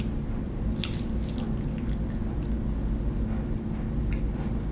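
Close-miked chewing of burrito and crinkle-cut fries, with scattered wet mouth smacks and clicks over a steady low hum.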